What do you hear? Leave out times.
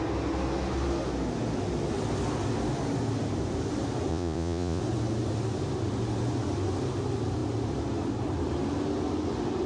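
Several race car engines running laps of a dirt oval, heard as a steady, loud din from the grandstand.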